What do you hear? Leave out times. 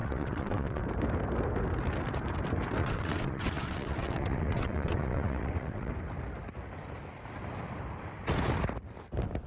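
A Mercedes-Benz car driving at speed, its wind and road noise steady, with wind buffeting the microphone at the side window.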